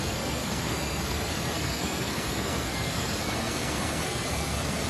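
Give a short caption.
Waterfalls pouring into a pool: a steady, dense rush of falling water.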